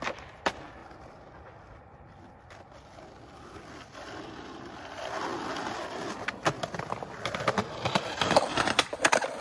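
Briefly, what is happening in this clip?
Skateboard wheels rolling over concrete sidewalk joints, with sharp clacks of the board.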